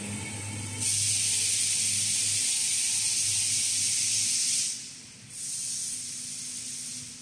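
Compressed air hissing at the sorting robot's pneumatic vacuum suction-cup gripper: a loud, steady hiss of about four seconds that stops sharply, then a second, softer hiss of about two seconds, over a low machine hum.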